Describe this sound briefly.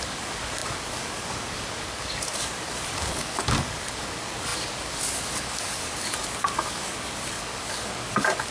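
Wood being handled: short log rounds and wood pieces picked up, carried and set down, giving scattered knocks, clunks and rustles.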